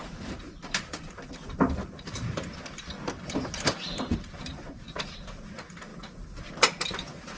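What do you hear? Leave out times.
Draft-horse harness hardware (buckles, rings and hames fittings) clinking and knocking at irregular intervals as the harness is fitted and adjusted on the horse.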